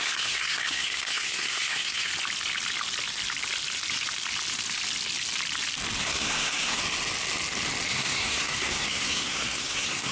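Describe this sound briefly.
Crumb-coated mushrooms deep-frying in hot oil in a large iron kadai: a steady, dense crackling sizzle.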